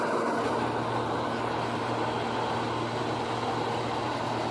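Combine harvester running steadily with a constant low hum while it unloads shelled maize into a trolley. A louder rush of noise comes in about the first half second.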